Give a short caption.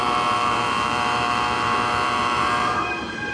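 Electric platform departure bell ringing steadily and buzzily, the signal that the train on that platform is about to leave.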